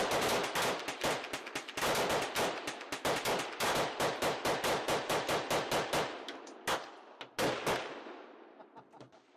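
A volley of rifle fire from several AR-15 and AK-47 type rifles shooting together, with many sharp shots overlapping several times a second. It thins to a few last single shots about six and a half to seven and a half seconds in, then the echoes die away.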